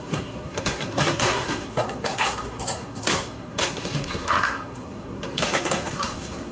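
Rose-gold metal kitchen utensils clinking and rattling as they are set into a copper wire utensil holder: a run of light, irregular clicks and knocks.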